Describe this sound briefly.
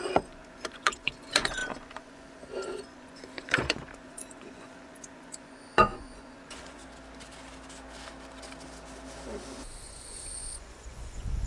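Water pouring into an insulated water jug packed with ice.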